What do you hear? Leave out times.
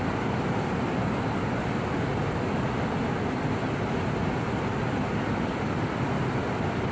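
A wide, low waterfall rushing over stepped rock ledges into a fast creek: a steady, even rush of falling and churning water.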